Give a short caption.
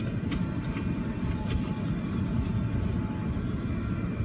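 Steady low rumble heard from inside a car while a freight train of covered hopper cars rolls past.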